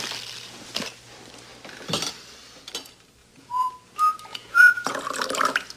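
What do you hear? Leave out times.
A man whistling.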